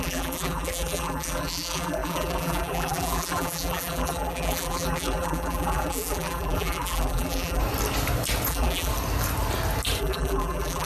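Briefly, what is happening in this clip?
Close-miked eating sounds of Maggi instant noodles and momos being chewed: irregular wet mouth smacks and clicks over a steady low hum.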